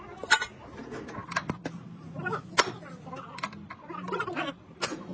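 Sharp metal knocks, four of them a second or so apart, from a hammer striking a heavy planetary gear hub as it is fitted together.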